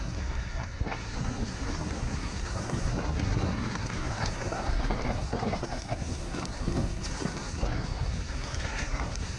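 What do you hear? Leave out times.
Wind buffeting the microphone of a camera on a mountain bike descending a dirt trail, over the steady rumble of the tyres, with occasional sharp knocks and rattles as the bike hits bumps.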